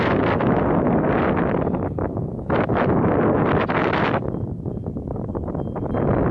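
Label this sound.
wind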